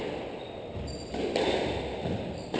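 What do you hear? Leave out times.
Squash rally.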